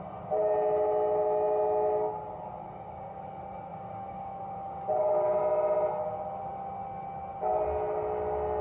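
Sound-decoder horn of an HO-scale model locomotive playing through its small speaker: three chord blasts, long, short, long, closing a long-long-short-long grade-crossing signal. A steady mechanical hum runs underneath between the blasts.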